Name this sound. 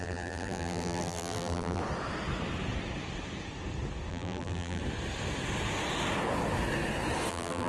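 wind and traffic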